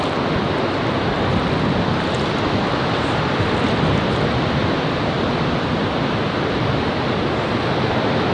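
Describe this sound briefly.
Steady rushing noise of water on a lagoon, with some wind on the microphone, ending in a short, loud rising-and-falling hoot-like tone.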